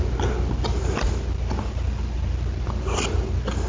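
Collectible-card-game cards being handled and slid past one another: faint light clicks and brushing, with one sharper snap about a second in and a soft rustle near the end.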